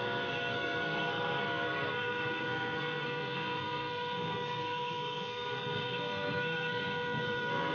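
Many motorcycle horns sounding together without a break, a dense chord of held tones at different pitches, with a few wavering in pitch over the top.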